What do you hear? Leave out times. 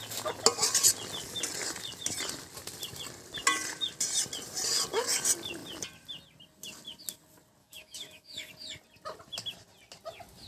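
Metal cooking utensils stirring and clinking in a metal curry pot, with chickens clucking nearby. There are quieter stretches between bouts of clatter.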